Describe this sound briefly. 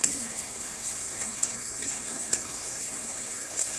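Almond briouats frying in a pan of hot oil: a steady, fairly quiet sizzle with scattered small crackles and pops.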